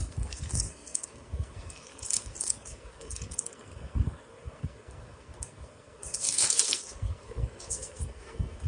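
Plastic mailer, a small cardboard box and paper being handled and opened, with scattered crinkling and rustling and light knocks, and a loud paper rustle about six and a half seconds in as a leaflet is pulled from the box.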